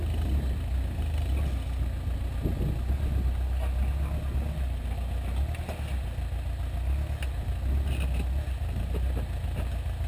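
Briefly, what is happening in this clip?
Engine of a homemade tow-behind backhoe running steadily while the boom and bucket dig.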